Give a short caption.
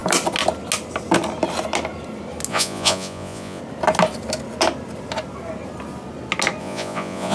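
Irregular sharp clicks and taps of small wooden twigs being cut with a craft knife and handled on a wooden workbench.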